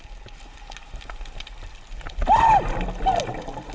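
Underwater recording with muffled water noise: a low rumble and scattered faint clicks, as heard through a camera housing below the surface. About two and a half seconds in comes a brief muffled, wavering voice-like sound.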